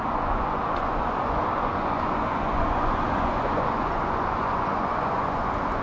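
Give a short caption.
Steady road traffic noise, mostly tyre hiss from passing cars, with no single vehicle standing out.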